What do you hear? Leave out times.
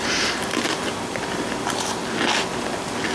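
Close-up chewing of a spoonful of ice cream with crunchy cookie and brownie-crisp toppings.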